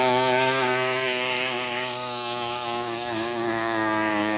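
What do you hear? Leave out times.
50cc two-stroke moped and motocross engines revving, their pitch repeatedly rising and falling as the bikes race and climb.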